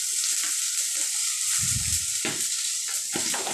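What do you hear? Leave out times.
Diced bottle gourd frying in a steel kadhai: a steady sizzle, with a metal spatula scraping and knocking against the pan as the pieces are stirred.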